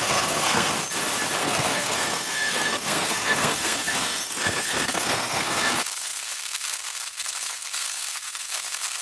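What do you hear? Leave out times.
Swiwin 170 N model jet turbine running steadily at part throttle, about 100 newtons of thrust: a loud rushing roar with a thin high-pitched whine.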